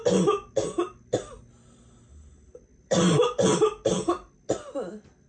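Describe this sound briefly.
A girl's harsh barking cough, coming in four fits of several quick coughs each, the later fits longer and louder.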